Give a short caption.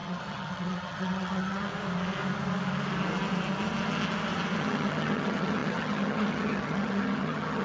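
Racing car engines running at speed on a circuit.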